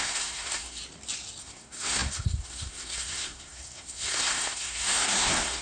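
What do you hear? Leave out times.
Dry, frost-killed bottle gourd vines rustling and crackling as they are torn and dragged off a trellis.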